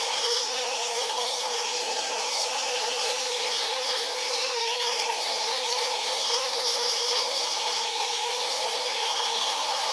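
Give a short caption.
Kärcher vacuum cleaner running steadily with a constant motor whine.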